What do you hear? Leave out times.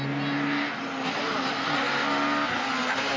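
Rally cars (a Renault Clio and Peugeot 208s) driven hard one after another, engines revving high and rising and falling in pitch through gear changes and lifts.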